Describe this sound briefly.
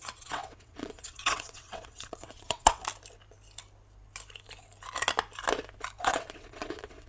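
Hard ice being bitten off a block and crunched between the teeth, close up: a run of sharp, irregular cracks and crunches with short pauses, over a faint steady low hum.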